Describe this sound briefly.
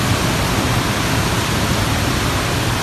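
Waterfall and water cascading over rock close by: a steady, even rush that does not change.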